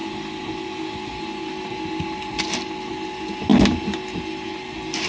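Small handling sounds over a steady faint hum: a light click, then a single dull knock about three and a half seconds in, and a brief rustle near the end.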